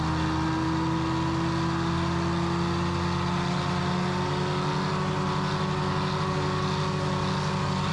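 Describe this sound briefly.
Detroit Diesel 3-71 three-cylinder two-stroke diesel engine running steadily.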